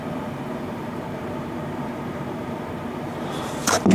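Steady room noise with a faint hum, broken near the end by one sharp click or knock.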